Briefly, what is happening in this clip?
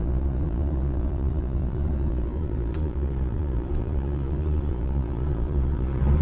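Steady low road and engine rumble inside a moving car's cabin.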